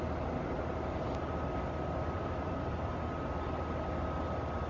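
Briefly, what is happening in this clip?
A steady low engine drone with a faint, steady high whine over it, the even running of harbour machinery or a vessel's engine.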